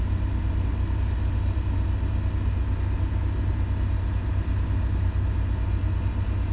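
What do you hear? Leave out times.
Sailboat's inboard diesel engine running steadily under way, a deep continuous drone.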